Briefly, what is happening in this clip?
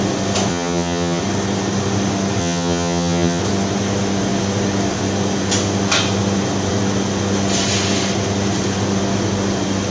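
Steady hum of commercial kitchen machinery, with a strong low drone and a thin high tone over it. A few light knocks come through.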